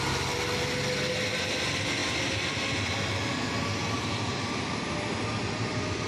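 AMX diesel railcar set pulling out of the station, its engine and transmission note rising slowly as it gathers speed over the steady rumble of the carriages rolling past. The sound eases off a little towards the end.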